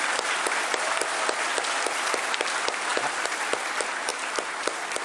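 A large crowd applauding, with many claps falling into an even beat of about three to four a second.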